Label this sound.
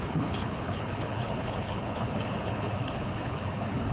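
chewing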